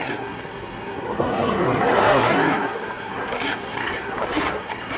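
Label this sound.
ocean waves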